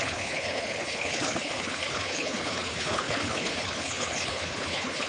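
Shallow mountain stream running steadily over bedrock ledges and small cascades.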